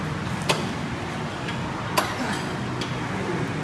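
Gym weights clinking: two sharp metal clinks about a second and a half apart, over a steady low hum of gym background.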